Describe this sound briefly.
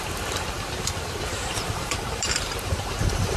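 Close-up eating sounds: small wet clicks and lip smacks from chewing grilled fish eaten by hand, over a steady low background rumble.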